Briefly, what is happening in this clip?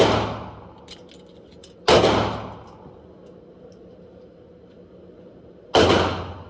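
Gunfire echoing in an indoor shooting range.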